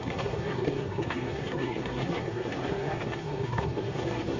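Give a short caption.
Steady mechanical hum of an aquarium pump with running water, scattered with short clicks and crackles.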